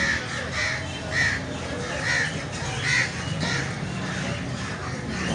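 A bird giving a string of about seven short, harsh calls, roughly one every half second, that stop about three and a half seconds in.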